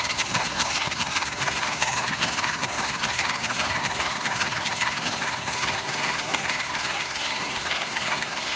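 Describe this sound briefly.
Rebuilt 1966 Corvette 427 big-block V8 engine running steadily on a test run, a loud, even, busy sound that does not rise or fall.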